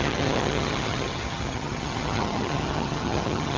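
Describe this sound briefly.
Ocean surf breaking and washing up the beach, a steady rush that swells and eases, with wind buffeting the microphone.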